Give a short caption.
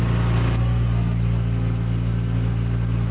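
1995 Mazda Miata's 1.8-litre four-cylinder engine idling steadily, run with the heater on full to bleed air out of a freshly refilled cooling system.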